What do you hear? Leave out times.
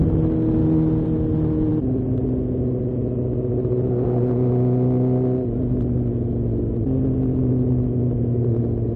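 Suzuki GSX-R600's inline-four engine running on the road, its pitch climbing and dropping sharply several times as it changes gear.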